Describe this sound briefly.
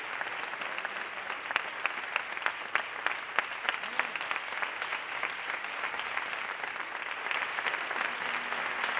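A large audience applauding, many hands clapping in a dense, steady stream throughout.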